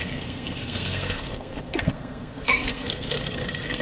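Cold water poured from a glass carafe into a stainless-steel pot of veal cubes and vegetables, a steady splashing fill that eases for about a second midway and then picks up again.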